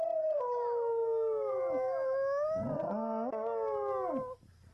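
A dog howling: one long, drawn-out howl that wavers in pitch, then a second howl starting about three seconds in, which stops about four and a half seconds in.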